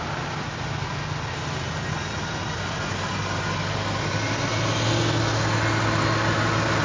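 Diesel engine of a Plasser & Theurer EM120 track recording car running as it approaches slowly, its steady hum growing gradually louder, with a further steady tone joining about four seconds in.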